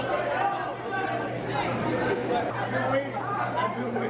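Crowd chatter in a packed school cafeteria: many students talking at once, overlapping voices with no single speaker standing out, over a steady low hum.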